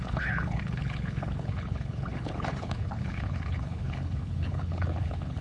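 Ducks and chickens feeding from a tray of wet chopped water morning glory porridge: many quick wet clicks and slurps of bills dabbling and pecking in the mash, over a steady low rumble.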